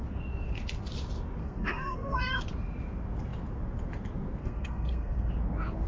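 A stray cat meows once, a wavering call just under a second long, with a fainter call later. There are two short hiss-like noises, one before the meow and one near the end, over a steady low outdoor rumble.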